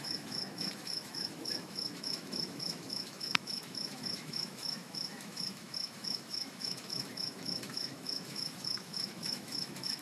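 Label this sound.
cricket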